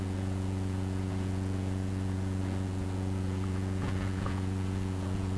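Steady low electrical hum with a stack of evenly spaced overtones, unchanging in level. A few faint soft sounds come about four seconds in.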